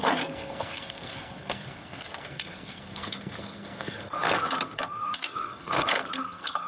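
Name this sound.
liquid pouring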